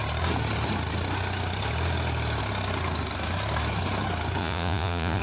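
Sonalika DI 745 III tractor's diesel engine labouring under heavy load as it strains to pull a loaded trolley out of soft dirt, its low note swelling and easing every second or two.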